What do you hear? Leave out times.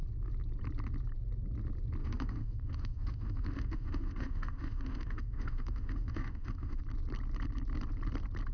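Chevy Colorado ZR2 pickup driving over a rough gravel track, heard from inside the cab: a steady low rumble of tyres, suspension and engine, with frequent small knocks and rattles.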